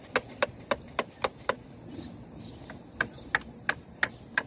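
Sharp knocks from a hand tool working on a black pipe repair fitting, repeating evenly about three to four times a second, with a short pause near the middle.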